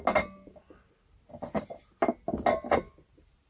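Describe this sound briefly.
Kitchenware clinking and knocking.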